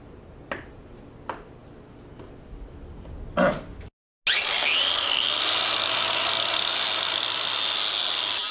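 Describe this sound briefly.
Angle grinder with a flap disc grinding steel, a go-kart axle, running loudly and steadily with a high whine over the grinding hiss.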